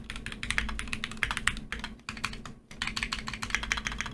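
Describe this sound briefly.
Steady fast typing on a Keychron Q5 aluminium-cased mechanical keyboard: a dense stream of key clacks, broken by a few short pauses.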